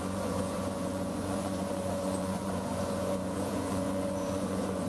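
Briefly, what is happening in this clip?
Tracked vibratory cable plow running with a steady mechanical drone while it pulls a duct into the ground.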